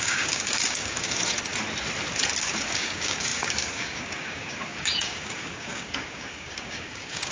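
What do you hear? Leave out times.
Dry palm fronds rustling and crackling as a cat climbs down through them and steps along them, in irregular dry crackles.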